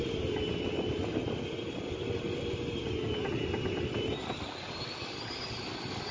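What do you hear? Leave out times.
Fishing boat's engine running under way, with water rushing past the hull.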